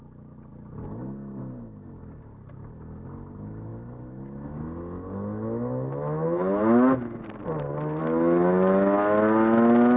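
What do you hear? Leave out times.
Single-turbo Mazda RX-7's street-ported 13B rotary engine, heard from inside the cabin, accelerating hard.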